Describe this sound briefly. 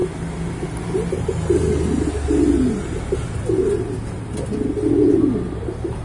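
Reverse Wing Pouter pigeons cooing over and over, a run of short low coos rising and falling in pitch, over a steady low rumble.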